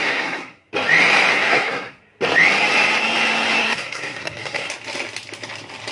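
Electric mixer grinder run in three short pulses, each starting with a rising whine as the motor spins up, as it grinds roasted onion, tomato, garlic and ginger into a masala paste. After the last pulse stops, lighter clatter follows.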